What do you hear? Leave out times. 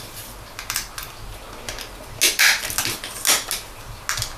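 Small irregular clicks and taps of a screwdriver working the terminal screws of a plastic ceiling rose, as the wires are loosened and pulled out of the terminals.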